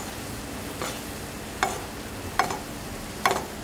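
Milk and blue cheese sauce sizzling and bubbling steadily in a non-stick frying pan over medium heat. A metal spoon basting the hamburg steaks clicks against the pan about five times, roughly once a second.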